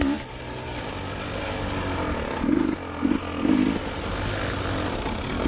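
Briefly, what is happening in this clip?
Dirt bike engine revving up and falling back again and again as it is ridden along a trail, with the pitch rising on each burst of throttle.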